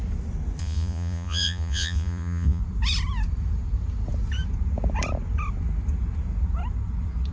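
Very young British Shorthair–Ragdoll mix kittens mewing while they play-fight: a string of short, high, squeaky mews, with a single thump a little under three seconds in.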